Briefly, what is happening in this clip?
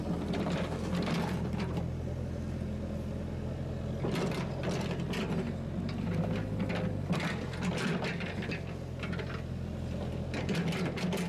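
Mini crawler excavator working dirt: its diesel engine runs steadily under hydraulic load.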